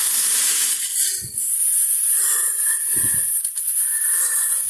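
Plastic bag rustling and crinkling as it is handled among food containers on a fridge shelf, with four soft knocks of containers against the shelf. The rustling stops just before the end.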